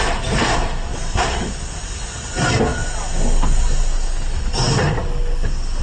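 JS class 2-8-2 steam locomotive rolling slowly past at close range: a couple of exhaust beats at first, then heavy knocks from the passing tender and running gear, the second near three-quarters of the way through, over a low rumble and a light steam hiss.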